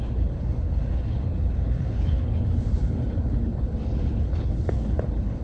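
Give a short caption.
Freight train of intermodal well cars and covered hoppers rolling past: a steady low rumble of wheels on rail.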